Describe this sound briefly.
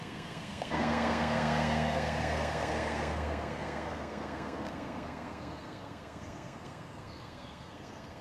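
Electric tram running close by.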